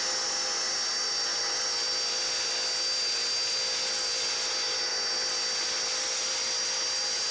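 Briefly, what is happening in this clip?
Dirt Devil handheld vacuum running steadily, its brush nozzle sucking up sand and coffee beans; a steady high-pitched motor whine over the hiss of the suction.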